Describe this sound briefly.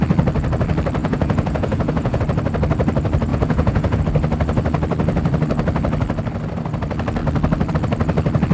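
A small vehicle's engine running steadily as it drives along a dirt track.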